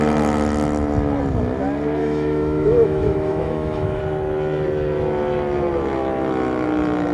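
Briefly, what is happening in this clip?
Piston engine of a radio-controlled P-51 Mustang model plane running steadily in flight with its propeller buzzing.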